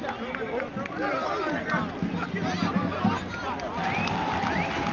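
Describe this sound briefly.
Several voices shouting and calling over one another around a soccer pitch, picked up by the field microphones: players and spectators in the stands.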